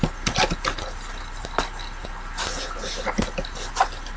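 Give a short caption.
Computer keyboard keys clicking in an irregular run of keystrokes: typing.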